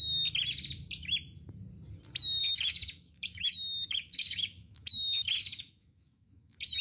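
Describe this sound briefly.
Bar-winged prinia (prenjak) calling over and over.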